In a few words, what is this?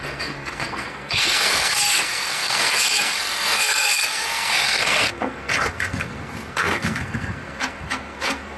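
angle grinder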